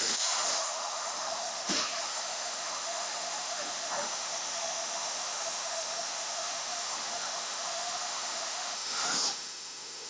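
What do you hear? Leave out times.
Pneumatic NKR-100MPA underground drilling rig running on compressed air.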